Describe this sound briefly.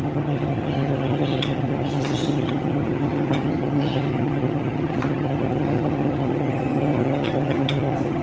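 A steady low hum with a few scattered light knocks and clinks, from a wooden rolling pin and hands working pizza dough on a work surface.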